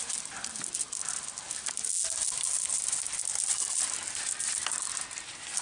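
Cast net being shaken out and emptied, wet pond weed and debris spilling from the mesh onto grass: irregular crackling rustles, with one sharp click about five seconds in.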